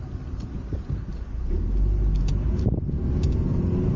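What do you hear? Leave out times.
Car interior noise while driving: a steady low engine and road rumble inside the cabin.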